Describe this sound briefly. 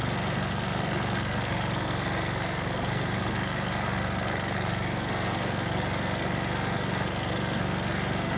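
Simplicity Regent riding mower's newly swapped-in engine running steadily as the tractor drives across the lawn, with no mower deck fitted.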